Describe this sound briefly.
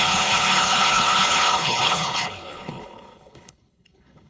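Roomba 675 vacuum fan motor, run bare from clip leads with its cover unclipped.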